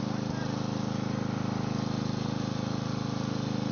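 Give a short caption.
Murray riding lawn mower's engine running steadily with a rapid, even chugging.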